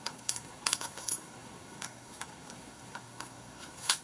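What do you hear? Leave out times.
Irregular small plastic clicks and taps as a battery is fitted into the Sony Cyber-shot HX50V's battery compartment and the compartment door is handled.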